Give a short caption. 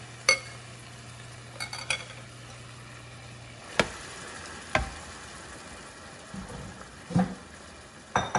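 Marinated chicken pieces sizzling in hot oil in a square copper-coloured nonstick pan, with garlic and onion browning underneath. A metal spoon scrapes the chicken out of a glass bowl and stirs it, knocking and clinking sharply against the bowl and pan about a dozen times.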